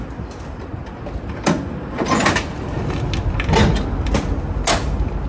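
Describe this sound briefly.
Several sharp clunks and knocks from the cab of a small Hino Dutro dump truck being opened up to reach the engine.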